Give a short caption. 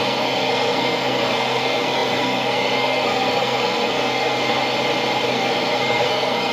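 A steady mechanical drone with several constant hum tones and no change in level.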